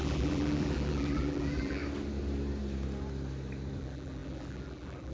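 Large ferry's engine running with a low, steady hum that slowly grows fainter.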